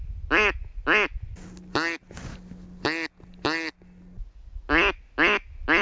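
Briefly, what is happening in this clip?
Mallard duck call (a borrowed Double Nasty call) blown by mouth, giving about ten quacks in three groups.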